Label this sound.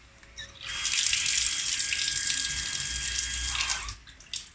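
faucet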